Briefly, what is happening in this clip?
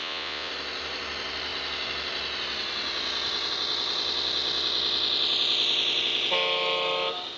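Scale radio-controlled MAN trucks' engine sound.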